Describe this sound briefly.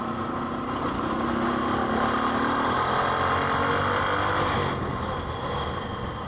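Motorcycle engine running at riding speed, with wind rushing over the camera microphone.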